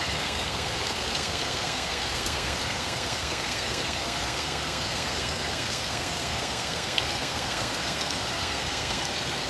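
Steady rain falling, with scattered sharper drop ticks now and then.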